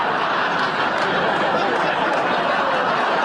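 A studio audience laughing in one long, steady wave.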